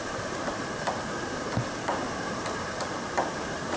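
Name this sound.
woodpecker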